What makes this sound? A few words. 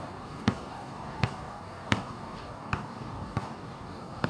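basketball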